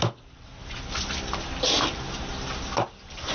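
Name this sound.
chopping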